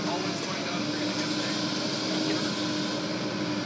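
Excavator's diesel engine running steadily under load, with one constant droning tone, as the machine lifts a heavy chunk of brick and concrete.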